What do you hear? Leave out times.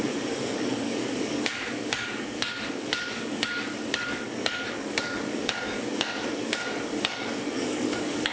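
Hand hammer striking red-hot steel on an anvil.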